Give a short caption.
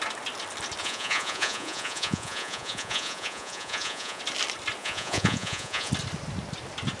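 Hot peanut oil crackling and dripping as a deep-fried turkey drains on its rack over the fryer pot. There are a few knocks as the rack is lifted away.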